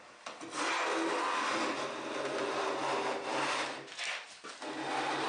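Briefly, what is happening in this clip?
Hand plane taking shavings off the edge of a wooden board clamped in a vise, squaring the freshly ripped edge.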